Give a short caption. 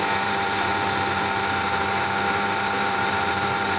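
Screw air compressor running with a steady high-pitched whine over a mechanical hum.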